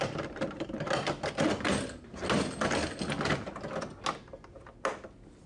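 Irregular metallic clicks and clacks from a Flexco XP staple fastener installation tool being worked on its steel guide to set the first staple hinged fastener into a rubber conveyor belt.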